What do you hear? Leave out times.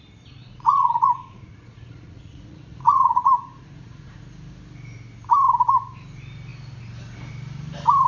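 Zebra dove (perkutut, merbok kampung) giving its tandang call.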